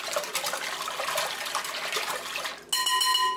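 Wire whisk stirring melted butter, hot water and sugar in a glass bowl, the liquid sloshing and the wires clicking against the glass. About two and a half seconds in, a few quick taps against the glass bowl set it ringing with a clear tone that fades away.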